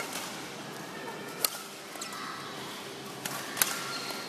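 Badminton rally: rackets striking the shuttlecock, two sharp hits about two seconds apart, with fainter taps between them.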